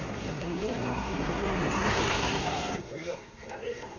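A motor vehicle running close by, its noise building for about three seconds and then stopping abruptly, followed by faint voices of a crowd.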